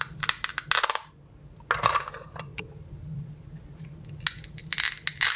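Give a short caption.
Plastic toy fruit and vegetable halves joined with velcro being pulled apart, with short rasps of velcro tearing. The hard plastic pieces click and clatter against each other and into a bowl of more pieces.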